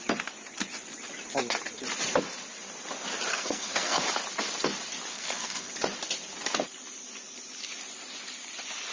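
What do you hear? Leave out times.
Repeated sharp chops and knocks of machetes and wooden sticks striking wood and bark.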